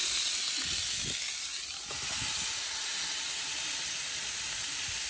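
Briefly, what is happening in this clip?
Meat searing on the hot ribbed plates of an OptiGrill electric contact grill.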